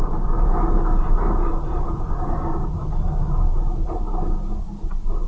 Greentree Park, Kirkwood, Missouri, USA - Greentree Gate
Geophone recording of metal gate in the woods.